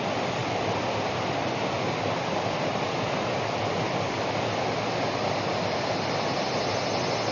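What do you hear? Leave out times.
Steady rushing water noise, even in level throughout.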